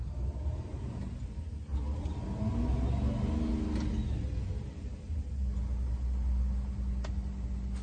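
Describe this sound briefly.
Detroit Diesel two-stroke bus engine running.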